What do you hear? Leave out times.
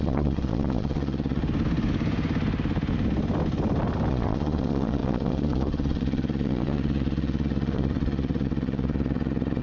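Suzuki RM-Z450 single-cylinder four-stroke dirt bike engine running under way, its revs rising and falling as it is ridden. Short knocks and clatter come through now and then over the engine.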